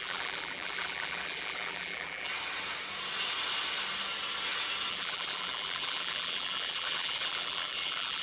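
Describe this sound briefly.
CNC router's circular saw blade cutting through a wooden panel: a loud, steady high-pitched rasp, with a faint steady low hum from the machine underneath.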